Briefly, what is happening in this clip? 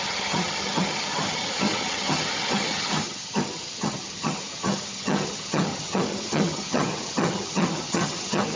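GWR Manor class 4-6-0 steam locomotive 7820 Dinmore Manor approaching with a train.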